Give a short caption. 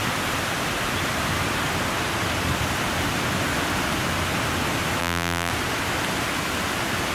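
Steady, even rushing noise at a constant level, with no distinct calls, splashes or other events standing out.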